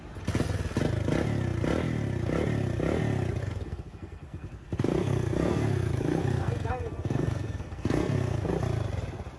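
A Kawasaki Caliber's 115 cc single-cylinder four-stroke engine starts about half a second in and is revved in short repeated throttle blips. Its level eases off briefly twice, near the middle and near the end.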